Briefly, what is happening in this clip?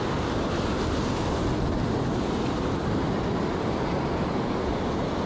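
Ocean surf breaking and washing up over the sand: a steady rush of waves and foam.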